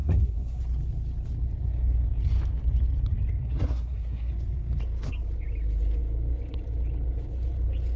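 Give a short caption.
Low steady rumble of a Hyundai Creta heard from inside its cabin while it is in reverse gear.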